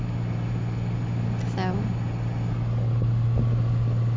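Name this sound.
car interior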